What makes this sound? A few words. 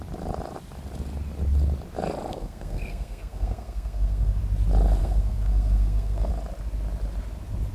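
cat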